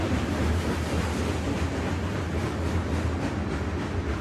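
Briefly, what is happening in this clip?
Freight train of covered hoppers and tank cars passing close by: a steady rumble of wheels on rail, with the repeated clack of wheels over the track joints.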